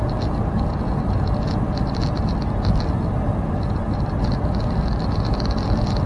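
Steady engine and road rumble inside a semi-truck's cab while driving at a constant speed on open road, with a flickering high hiss above it.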